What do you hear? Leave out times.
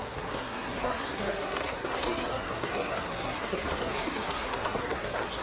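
Fast, rocky mountain stream running steadily, a constant rush of water over rocks.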